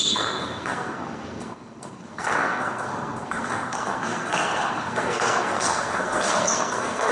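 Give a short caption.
Celluloid-style table tennis ball clicking off the table and rubber-faced bats: a few scattered sharp ticks as a point is set up and a rally starts, some with a brief high ring.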